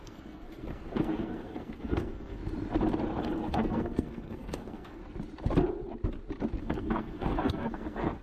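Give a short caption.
Wind buffeting the microphone over a rumble from a Merida e160 electric mountain bike rolling over rough trail, with frequent clattering knocks and rattles from the bike.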